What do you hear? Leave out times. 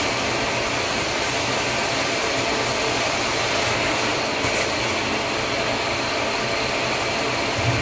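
Carpet-cleaning extraction machine running steadily.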